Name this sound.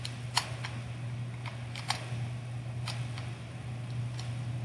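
tape handling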